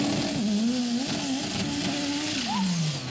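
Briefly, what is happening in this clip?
Racing buggy's engine revving hard under full throttle on a dirt track, its pitch wavering up and down.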